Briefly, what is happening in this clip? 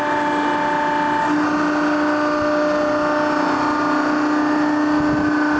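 Hydraulic test bench pump running with a steady, loud hum and whine while a repaired steering valve is tested under pressure, its tone shifting slightly a few times as the valve is worked.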